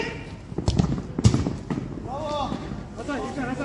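A football kicked on artificial turf: two sharp thuds in the first second and a half, with players shouting between and after them.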